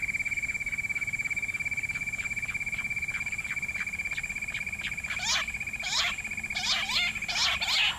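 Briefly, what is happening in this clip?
Bush quail calling.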